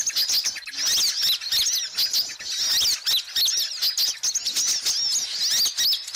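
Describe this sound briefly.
Konin sunbirds singing: a loud, unbroken stream of high, rapid chirps and twitters. This is a sunbird lure-call recording, played to draw sunbirds in and provoke rival males.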